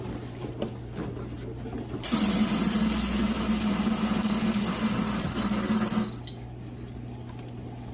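Kitchen faucet running into a stainless steel sink for about four seconds, a steady rush of water that starts abruptly about two seconds in and cuts off just as suddenly.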